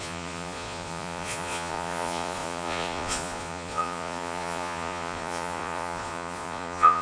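New front brake pad being pushed into the caliper bracket of a 2006 Ford F-350 Super Duty: three short sharp metallic clicks, the loudest near the end, over a steady low hiss of workshop noise.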